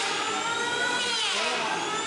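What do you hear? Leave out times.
An electric power tool's motor whining at a high pitch.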